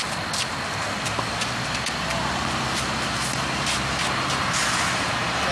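Tennis balls being hit by rackets and bouncing on a hard court during a rally: a string of sharp pops, the loudest about three and a half seconds in, over a steady low hum.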